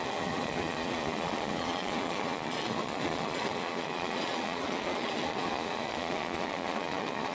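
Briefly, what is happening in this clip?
Indian Railways express passenger coaches rolling past at close range: a loud, steady rumble and rattle of wheels and bogies on the rails.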